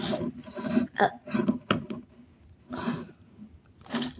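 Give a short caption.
Fingers handling a new Moto G Play phone and its plastic screen film.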